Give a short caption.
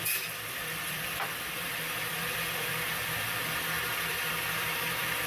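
Biro Model 55 meat band saw running steadily while its blade cuts through pork loins into Western ribs.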